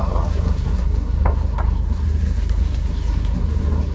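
Fishing boat's engine running with a steady low drone, while water pours and drips from a bigfin reef squid just hauled out of the sea on the line. Two short sharp ticks about one and a half seconds in.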